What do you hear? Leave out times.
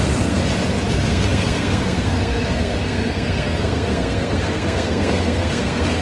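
Freight cars of a mixed freight train, tank cars and covered hoppers, rolling steadily past: a continuous deep rumble of steel wheels on the rails, with scattered clicks and clacks as the wheels cross rail joints.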